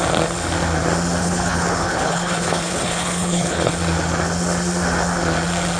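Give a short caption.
Ryobi 40V battery-powered string trimmer running at a steady speed, its line whipping through tall centipede grass with many small slapping ticks.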